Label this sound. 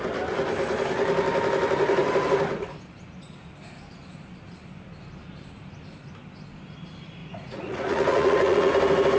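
sewing machine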